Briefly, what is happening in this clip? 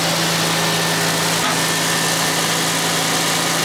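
1950 Farmall Cub tractor's small four-cylinder flathead engine idling steadily.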